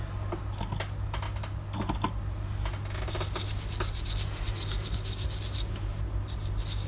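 Rapid, fine scratching on a hard surface in two spells of a few seconds, starting about three seconds in and again about six and a half seconds in, over a steady low electrical hum; a few small clicks come before it.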